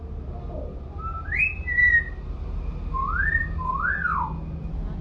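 Hill myna whistling: a rising whistle about one and a half seconds in that settles into a short held note, then two quick rising-and-falling whistles a second or so later.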